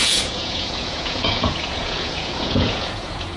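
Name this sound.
spray hose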